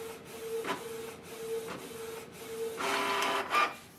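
Canon PIXMA TS3700 inkjet printer printing a nozzle check sheet: the print-head carriage motor whirs in a repeating pulse about twice a second with light clicks. About three seconds in a louder burst of whirring follows as the printed sheet is fed out.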